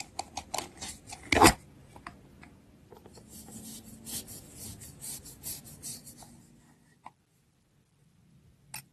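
Paper oil filter element being pulled off its plastic filter cover by hand: a run of small clicks and creaks with one sharp snap a little under one and a half seconds in. Then a rag rubs over the plastic for a few seconds, and a single click comes near the end.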